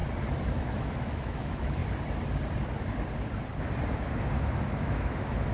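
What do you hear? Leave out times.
Steady low rumble of road traffic, no single vehicle standing out.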